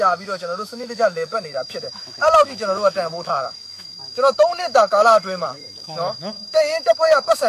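A man talking in short phrases, with a steady high-pitched insect drone behind him.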